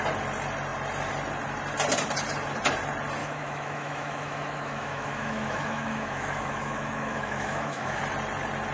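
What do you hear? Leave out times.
Diesel engine of a backhoe loader running steadily under load while it digs soil and dumps it into a tractor trolley, with a tractor engine running alongside. Short knocks and clatters of the bucket.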